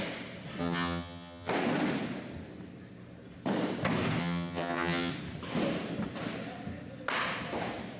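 Baseballs smacking into catchers' mitts: a string of sharp pops, irregularly spaced about every second or so, the loudest about one and a half seconds in, each ringing out in the gymnasium's echo.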